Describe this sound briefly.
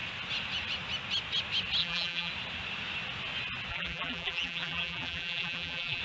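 Osprey calling in short runs of rapid, high chirps.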